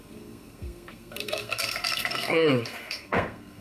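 Drinking from a glass of water: glass and swallowing noises, a short falling vocal sound after the drink, then a sharp knock just after three seconds as the glass is set down on the table.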